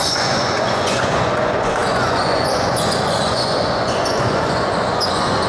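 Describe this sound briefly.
Basketball game in a gym: the ball bouncing on the hardwood court, sneakers squeaking in short high chirps, and players' voices in the echoing hall.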